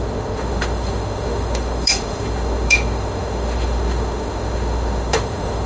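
A spoon clinking against a bowl and a plastic container as chilled oatmeal is scooped out: four separate clinks, the loudest about two seconds in, a couple with a short ring.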